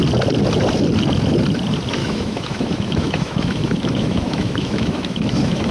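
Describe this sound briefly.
Mountain bike riding over a dirt trail: wind buffeting the action-camera microphone over a steady rumble of the tyres, with many small rattles and knocks from the bike.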